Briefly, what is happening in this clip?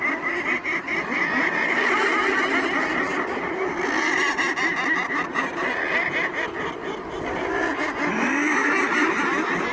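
Breeding colony of thick-billed murres calling on the cliff ledges: a dense chorus of many overlapping calls, without a pause.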